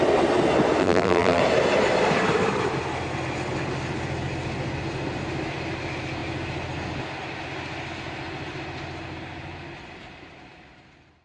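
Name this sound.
train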